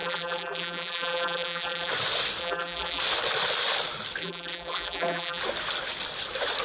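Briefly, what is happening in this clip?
African elephants drinking and splashing at a waterhole: steady water splashing and trickling.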